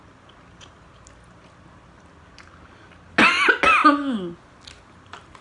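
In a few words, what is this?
cough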